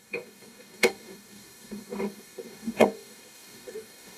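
Handling sounds: a loud knock right at the start, then two sharp clicks about two seconds apart, with faint scuffing in between.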